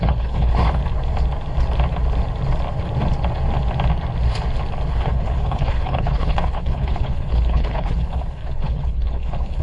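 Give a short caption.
Ford Fiesta 1.2's engine running hard, heard from inside the cabin, over a steady low rumble of tyres on a rough dirt and grass course. Scattered sharp knocks and clatter break through now and then.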